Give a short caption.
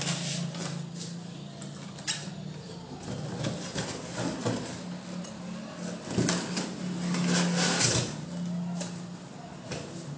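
Handling sounds: cardboard box and plastic packaging rustle, with light knocks, as a ceiling fan's motor body is lifted out of its box and set on a table.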